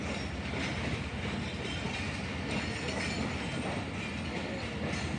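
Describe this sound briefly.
Pakistan Railways passenger coaches rolling past at low speed, with a steady rumble and wheels clacking over the rail joints.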